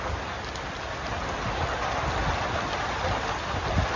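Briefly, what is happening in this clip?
Steady rain falling: an even hiss of drops, with a few brief low rumbles.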